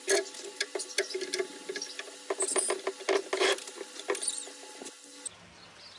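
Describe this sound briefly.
Irregular clicks, knocks and scraping of hardwood strips and clamps being handled during a cutting-board glue-up, over a steady background hum.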